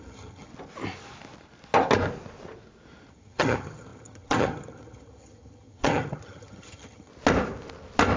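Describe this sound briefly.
Hand hammering on a wooden wall.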